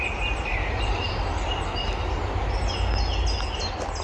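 Outdoor ambience: a steady low rumble and hiss, with small birds chirping in short, repeated high notes, more busily in the second half. A few faint ticks sound around three to four seconds in.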